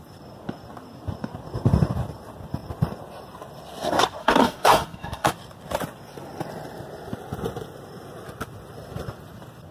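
Skateboard wheels rolling on concrete, with a few pushes and clicks. About halfway through comes a 360 varial finger flip: two loud sharp clacks in quick succession as the board is caught and landed, a couple of smaller knocks after. The wheels roll on quietly after that.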